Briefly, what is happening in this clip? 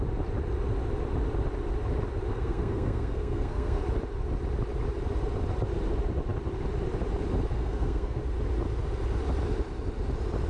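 Steady rush of wind over a racing cyclist's camera microphone at race speed, mixed with a low road rumble from the bicycle.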